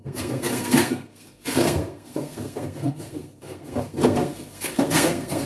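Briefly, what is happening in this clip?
Hard plastic parts of an ice cream maker (paddle, clear lid, motor unit) being handled and fitted over the freezer bowl, rubbing and scraping against each other in about four noisy bursts.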